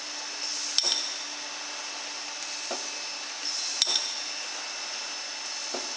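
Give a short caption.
Marchesini MA 50 horizontal cartoner running.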